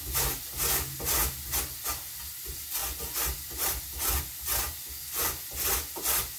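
Carrot being grated on a hand grater: even rasping strokes, about two a second.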